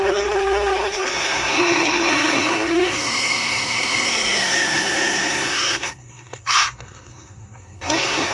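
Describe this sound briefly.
Electric motors of a Huina remote-control model excavator whining as the arm and bucket work, the pitch sagging lower at times.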